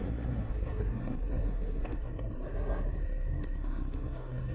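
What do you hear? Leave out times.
BMW R1300GS boxer twin engine running under way, heard through a helmet-mounted microphone over heavy wind and road rush.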